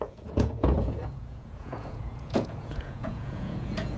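Plastic parts of a Ridgid shop vac head and its muffler attachment being handled. There are a few separate clicks and knocks, the sharpest about two and a half seconds in.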